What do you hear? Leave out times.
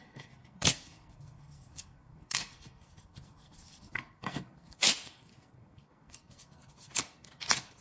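Scattered light knocks and clicks of wood pieces and hand tools being handled on a workbench, about a dozen sharp taps spread out over a low room hiss.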